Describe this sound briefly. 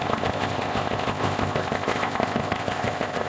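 Single-cylinder diesel engine of a Sifang power tiller running steadily just after being started, with a rapid, even chug from each firing stroke.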